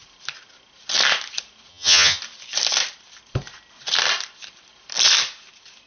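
A deck of cards being shuffled by hand: five short swishes of the cards, about one a second, with a single knock about three and a half seconds in.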